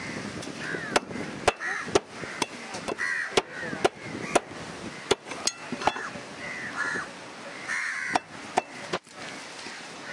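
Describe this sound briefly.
Large knife blade repeatedly striking and scraping a trevally on a wooden block to take off its scales.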